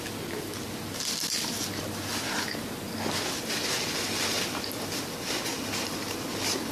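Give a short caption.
Close-miked mouth sounds of someone chewing a bite of an egg-and-cheese breakfast sandwich with the mouth closed: soft wet clicks and smacks.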